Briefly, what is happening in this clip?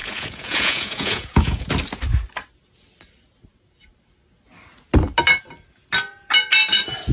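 Clear plastic wrapping rustling and crinkling while steel desk-frame parts of a Flexispot E7 Plus base are unpacked from a cardboard box, in bursts, with light metallic clinks as the parts knock together.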